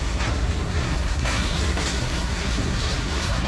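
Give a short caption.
Vietnam Railways covered freight wagons rolling past close by: a steady low rumble of steel wheels on the rails, with many quick clanks and rattles from the wagons.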